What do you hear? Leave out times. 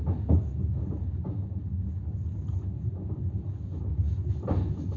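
Steady low rumble of a vehicle in motion, heard from inside, with a few sharp knocks at irregular intervals.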